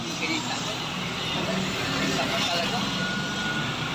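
Large truck's engine running on the road, a steady low rumble of traffic noise. Faint voices come through a little past two seconds in.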